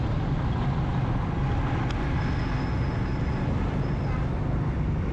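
Motorcycle engine running at steady riding speed, with wind rushing over the microphone and road traffic around it.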